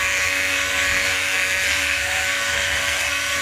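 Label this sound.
hair trimmer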